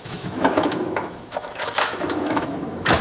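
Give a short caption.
Light clinks and scrapes of a metal fork against a skillet as a cream sauce is stirred.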